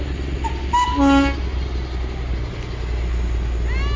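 Darjeeling toy train locomotive giving a short whistle toot about a second in, over the steady low rumble of the train. A brief rising-and-falling call is heard near the end.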